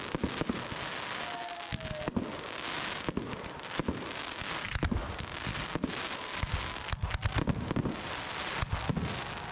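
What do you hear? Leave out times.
Fireworks display.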